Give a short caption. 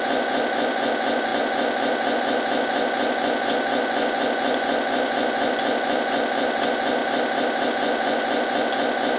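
Servonaut sound module in a Tamiya Scania RC truck playing a Scania V8 engine sound through its small speaker while the truck reverses.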